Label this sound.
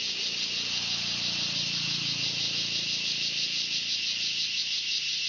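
insects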